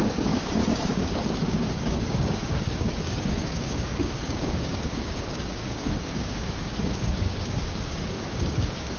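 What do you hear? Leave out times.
Steady rain with rolling thunder.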